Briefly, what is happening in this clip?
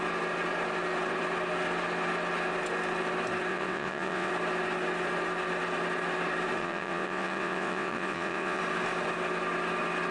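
Steady machine hum in a pottery workshop: an electric motor or similar shop machinery running at one unchanging pitch, with several fixed tones layered together.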